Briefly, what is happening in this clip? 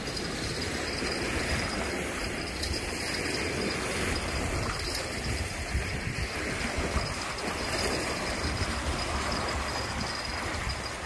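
Steady wind buffeting the microphone with a low rumble, over the wash of small waves against the shore.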